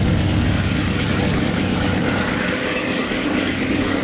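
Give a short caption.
Amtrak diesel locomotive No. 110 rushing past.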